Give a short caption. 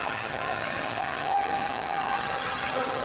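Bandy players' voices shouting and calling out across a reverberant indoor ice arena, with some held calls, over the scrape of skates and occasional sharp clacks of sticks and ball.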